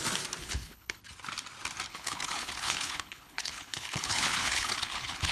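Packing paper being pulled out of a cardboard box, rustling and crackling in quick bursts with a couple of short lulls, busiest near the end.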